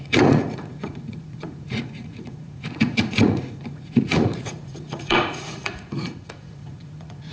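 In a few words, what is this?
wood chisel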